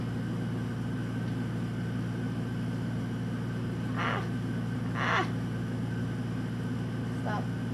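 Steady low background hum, like a fan or air conditioner running, with two short breathy vocal sounds about four and five seconds in and brief murmurs near the end.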